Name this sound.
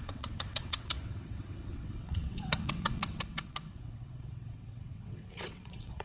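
cat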